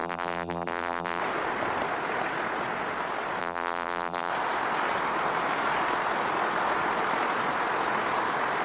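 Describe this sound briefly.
A large hall full of people applauding steadily and at length, starting abruptly, with the recording played at double speed.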